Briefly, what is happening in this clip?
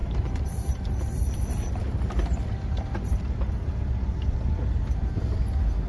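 Inside the cabin of a Land Rover Discovery crawling along a rough dirt track: a steady low rumble of engine and tyres, with irregular knocks and rattles as it bounces over the uneven ground.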